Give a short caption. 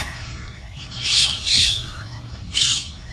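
Birds calling in repeated squawky, chirping bursts.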